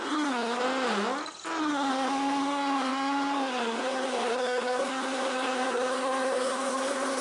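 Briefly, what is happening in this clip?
Mollar MLR-CID20500-U cordless impact drill in hammer mode, drilling into concrete with an 8 mm bit at its high speed setting: a loud, steady motor whine.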